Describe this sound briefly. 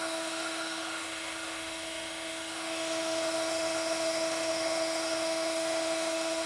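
Handheld heat embossing tool (craft heat gun) running steadily, a fan hiss with a constant whine, as it heats embossing powder on a stamped design until the powder melts.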